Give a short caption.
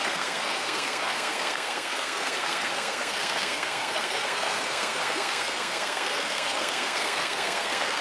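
Shallow, fast-flowing river rushing over and between rocks.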